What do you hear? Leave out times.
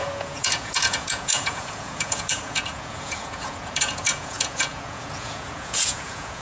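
Socket ratchet clicking in quick runs as the bolts of a vertical pump's shaft coupling are run in, with scattered metal clicks and taps from handling the bolts before that.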